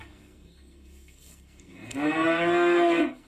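A calf mooing once, a single drawn-out call of just over a second beginning about two seconds in, rising at the onset and dropping off at the end.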